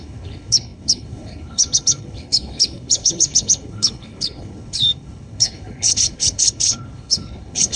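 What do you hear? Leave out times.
Young sunbird (kolibri ninja) giving high, rapid chattering 'nyecret' calls in short bursts with gaps between them.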